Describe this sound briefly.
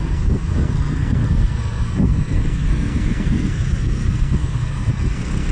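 Motor scooter engine running steadily while riding along, with a dense low rumble.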